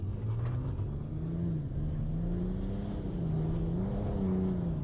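Straight-piped BMW 535d 3.0-litre twin-turbo straight-six diesel, heard from inside the cabin while driving, its note rising and falling in pitch several times, over tyre and road noise.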